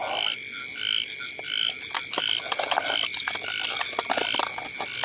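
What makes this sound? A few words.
frog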